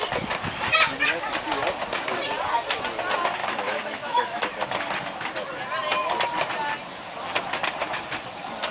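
Miniature railway passenger carriages rolling past, their wheels clicking in quick, irregular succession over the rail joints, with passengers' voices.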